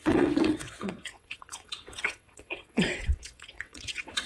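Close, wet chewing and mouth clicks of someone eating a rice-stuffed chicken wing. A short murmur of voice comes in the first second, and a heavier knock about three seconds in.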